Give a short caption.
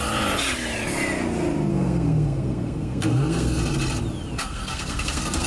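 Fourth-generation Camaro's LS1 V8 at the drag-strip start line.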